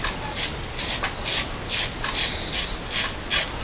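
Double-edge safety razor (King C. Gillette with a Pol Silver blade) scraping through long whiskers on lathered skin in quick short strokes, about two or three a second.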